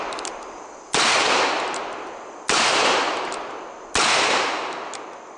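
Single-action revolver fired three times, about a second and a half apart, each shot followed by a long echoing decay. Faint clicks of the hammer being thumbed back sound between the shots.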